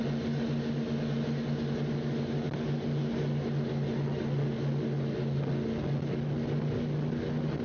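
Baja 33 Outlaw powerboat's engines running at speed, a steady drone that holds its pitch, over the rush of the churning wake.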